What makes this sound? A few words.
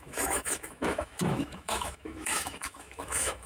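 chewing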